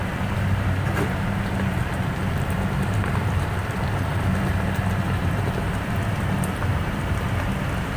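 Creamy buttermilk sauce with pork pieces sizzling and bubbling in a steel wok: a steady crackling hiss with scattered small pops over a steady low hum. It cuts off abruptly near the end.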